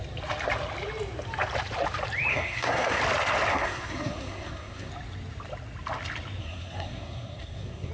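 Long-tailed macaques splashing in a shallow pool. After a few small splashes there is a sharp splash about three seconds in and about a second of churning water, then gentle lapping and trickling.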